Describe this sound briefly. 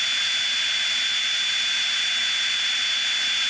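Steady cockpit drone of a Piper Cherokee's single piston engine and propeller in cruise flight, with a steady high-pitched whine running over it.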